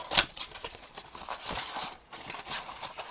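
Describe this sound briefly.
Cardboard blaster box of trading cards being opened by hand: rustling and scraping of the cardboard flaps.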